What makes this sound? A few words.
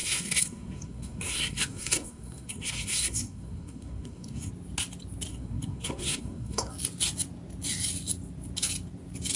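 knife cutting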